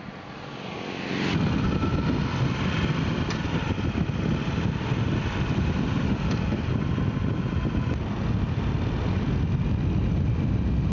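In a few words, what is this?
motorcycle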